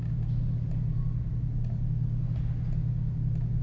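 Steady low hum with a few faint clicks, typical of computer mouse clicks.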